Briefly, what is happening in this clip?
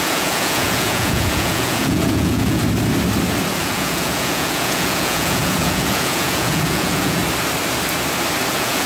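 Heavy rain pouring steadily.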